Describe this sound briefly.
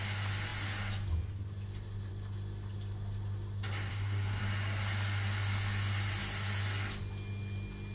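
Washing machine running with a steady low hum.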